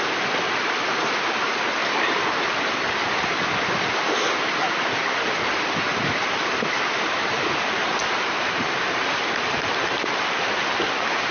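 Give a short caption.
Steady rain falling on wet ground, a constant even hiss with a few short louder taps and drips scattered through it.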